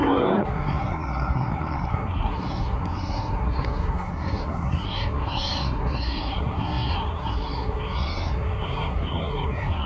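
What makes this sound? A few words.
bird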